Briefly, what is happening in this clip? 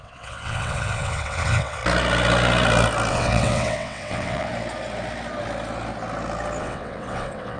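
Ford farm tractor engine running steadily under load as it pulls a disc implement through tilled soil.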